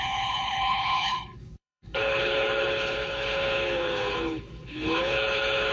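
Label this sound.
train whistle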